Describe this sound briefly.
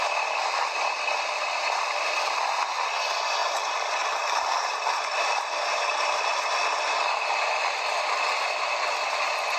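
Steady rattling, rushing noise from a quad-bike ride, with no clear engine note standing out.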